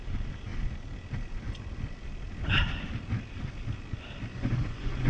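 Mountain bike riding over a dirt forest trail: tyres rumbling on the ground and the bike rattling over bumps, with wind on the microphone and a short louder burst about halfway through.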